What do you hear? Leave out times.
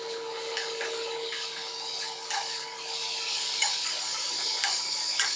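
Plastic spatula stirring shredded cabbage in a nonstick wok, with light scrapes and taps over a soft sizzle.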